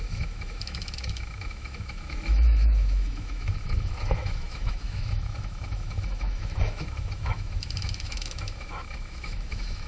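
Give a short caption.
Steady low rumble of wind and boat noise at sea.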